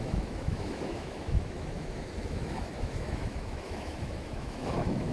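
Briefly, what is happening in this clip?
Wind buffeting the microphone in uneven gusts over the steady wash of sea waves.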